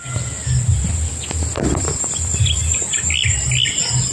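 Small birds chirping in short calls over a steady high-pitched insect drone, with an uneven low wind rumble on the microphone. Two sharp clicks a little under two seconds in are the loudest sounds.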